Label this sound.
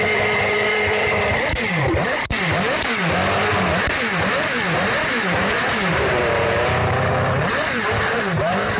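race car engine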